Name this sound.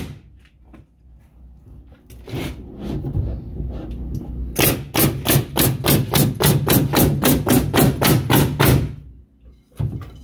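nail gun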